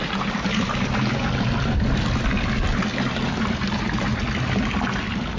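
Fountain water pouring from a spout and splashing into a stone basin, a steady trickling splash. A brief low thump about two seconds in.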